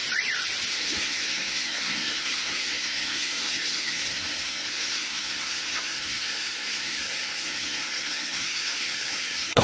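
Heavy rain pouring down in a steady hiss. At the start, an alarm wails up and down three times, ending about half a second in.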